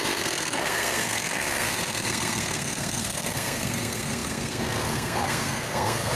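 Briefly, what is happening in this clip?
Chainsaw cutting brush and small trees to clear a track.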